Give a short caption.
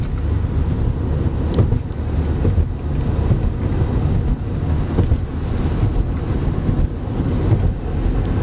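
Car driving at motorway speed, heard from inside: a steady low road rumble with wind noise.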